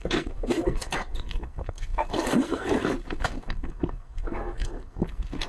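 Close-up eating of a saucy braised chicken head: wet smacking and chewing, a quick run of sharp mouth clicks. About two seconds in comes a longer sucking slurp of about a second.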